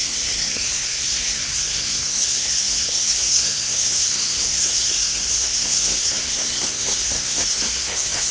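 A steady, high-pitched, hiss-like chorus of animal calls that flickers constantly, with a few faint clicks.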